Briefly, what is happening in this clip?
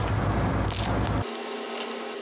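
Kitchen handling noises.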